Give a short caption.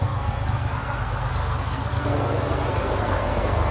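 Wind rumbling steadily on the microphone of a camera riding on a moving bicycle.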